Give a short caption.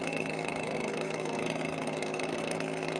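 DLE 30 single-cylinder two-stroke gasoline engine running at a steady, unchanging speed, turning its propeller during engine break-in.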